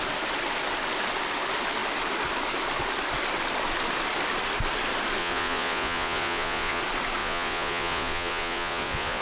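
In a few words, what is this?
stream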